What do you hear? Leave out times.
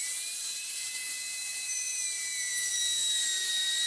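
Compact trim router running at high speed, a steady high-pitched whine.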